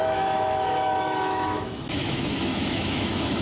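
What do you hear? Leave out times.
A diesel freight locomotive's multi-chime air horn sounds two long blasts, a short one and a final long blast, the standard grade-crossing signal.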